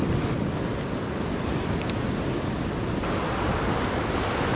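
Ocean swell washing over a rocky shore, a steady rush of surf, with wind buffeting the microphone.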